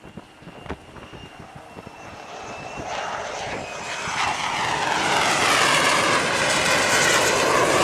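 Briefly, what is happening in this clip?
Fighter jet engine running as the jet comes in low over the carrier deck.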